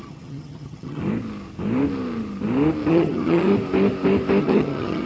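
Car engine being revved: a few short throttle blips, then the revs climb and are held high with a pulsing about three times a second, falling away near the end.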